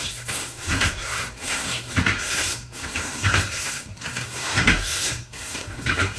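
A person doing pull-ups: hard, rhythmic breaths with low thuds and rubbing from the body and the bar, a burst about every two-thirds of a second.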